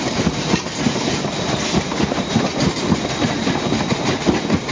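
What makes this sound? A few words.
steam locomotive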